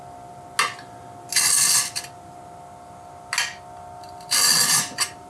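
Mill file drawn across the fitment tabs of an LMT MARS-H upper receiver in two short rasping strokes, each a sharp click followed by about half a second of scraping. The tabs are being filed down so the upper fits the lower without overly tight takedown pins.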